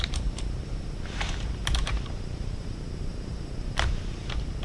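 Typing on a computer keyboard: scattered keystrokes in a few short bursts, a handful near the start, a quick cluster about two seconds in, and a few more near the end.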